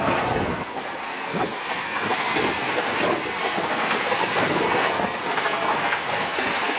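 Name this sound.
train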